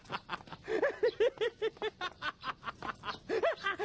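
High-pitched laughter: quick runs of short, rising-and-falling 'ha' sounds, about five a second, broken into several runs.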